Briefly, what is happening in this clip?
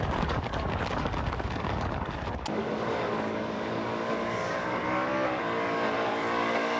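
A loud, rough rush of wind on the microphone mixed with engine rumble as cars slide on a snowy road.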